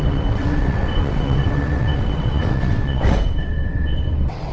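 Metro train door-closing warning: two high beeps alternating, high and low, about twice a second, over the carriage's low rumble. The doors slide shut with a sharp knock a little over three seconds in, and the beeping stops soon after.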